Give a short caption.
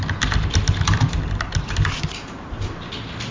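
Computer keyboard typing.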